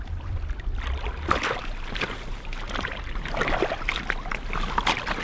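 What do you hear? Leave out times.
Mud, sticks and water splashing and sloshing in irregular strokes as a rubber boot and a stick break open a beaver dam.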